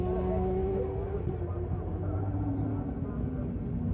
BSB 2001 ... Superbikes ... Race 1 ... one point stereo mic to minidisk ... commentary ...
Norwich, United Kingdom, May 2001